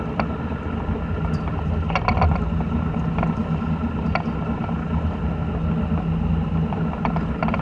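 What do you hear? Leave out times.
A fishing boat's engine running steadily with a low hum.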